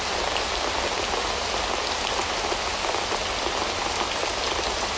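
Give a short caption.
Steady rain falling, with a dense patter of individual drops ticking through it.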